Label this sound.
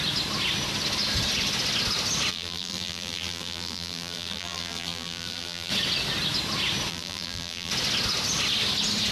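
birds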